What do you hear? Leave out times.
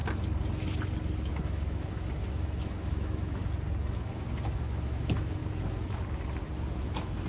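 Fishing boat's engine running steadily with a deep drone, with scattered short knocks and clatters over it.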